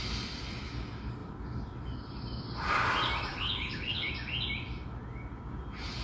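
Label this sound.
breathing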